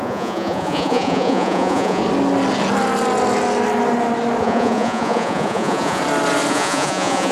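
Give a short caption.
Engines of several circuit racing cars at full race pace, overlapping as they pass, their pitch rising and falling with gear changes and braking into corners.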